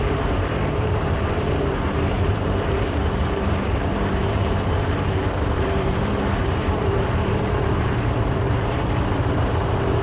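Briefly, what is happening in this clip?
Loud, unbroken amplified noise from contact microphones: a calculator scraped back and forth on sandpaper and an angle grinder cutting through a rubber car tire, heard as a dense harsh rasp over a steady low hum.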